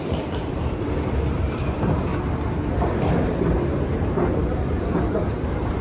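Wheeled suitcases rolling over a tiled floor: a steady low rumble with scattered sharp clacks.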